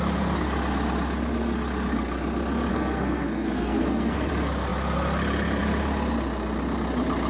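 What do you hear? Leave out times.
Skid steer loader's engine running steadily while the machine drives, heard from inside the operator's cab.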